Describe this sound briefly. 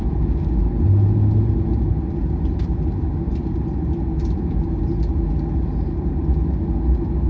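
Cabin noise of a Boeing 737-800 taxiing after landing: the steady rumble and hum of its CFM56-7B engines at idle, heard from a window seat over the wing, with a few small clicks and rattles.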